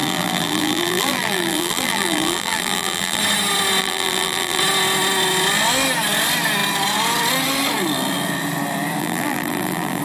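Several small two-stroke gasoline engines of radio-controlled racing boats running at once, revved up and down so their pitch keeps swinging, with a stretch of steady high running in the middle.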